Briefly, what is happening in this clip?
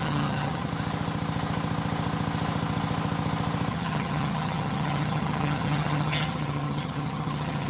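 An engine idling steadily.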